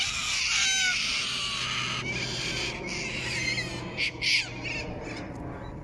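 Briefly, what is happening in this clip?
A large flock of little corellas screeching and squawking, many harsh calls overlapping without a break.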